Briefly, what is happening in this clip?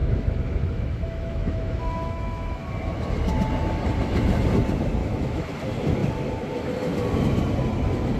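JR 205 series electric commuter train running past close by, its wheels running on the rails in a continuous rumble. Short, steady high whining tones come and go at several different pitches throughout.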